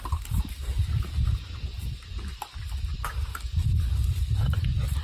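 Puppies eating dry kibble off concrete, crunching and picking it up with scattered crisp clicks, over an uneven low thumping.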